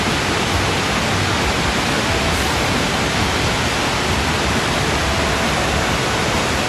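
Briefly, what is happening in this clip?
Waterfall rushing: a steady, even roar of falling water that does not change.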